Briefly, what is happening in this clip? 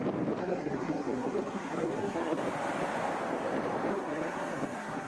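Strong wind buffeting the microphone.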